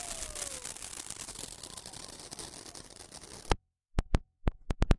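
Ground-launched consumer firework hissing and spraying sparks, with a faint falling whistle in the first second. Near the end, a rapid string of six or seven very loud sharp bangs over about a second and a half as its shots go off.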